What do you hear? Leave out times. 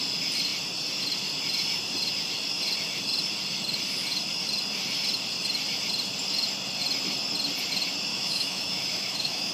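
A steady night chorus of crickets chirping, several singers at slightly different pitches, with a fine pulsing beat.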